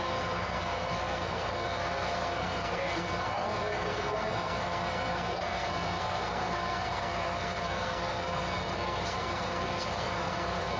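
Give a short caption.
Truck-mounted crane's engine running steadily to power the crane while it lowers a load, a constant drone with several steady tones.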